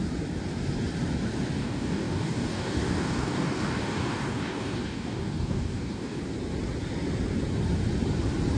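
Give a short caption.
Storm surf breaking on a sandy beach: a steady low rumble of waves.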